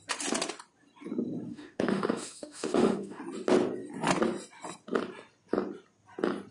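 Close-up biting and chewing of dry baked edible clay (mitti) discs, giving an irregular run of sharp, crisp crunches.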